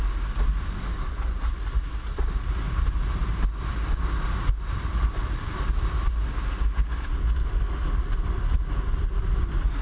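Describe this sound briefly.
Wind buffeting a board-mounted action camera's microphone over the rush of water under a windsurf board under way: a steady, loud, deep rumble.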